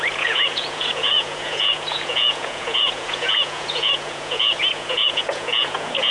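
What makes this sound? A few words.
bird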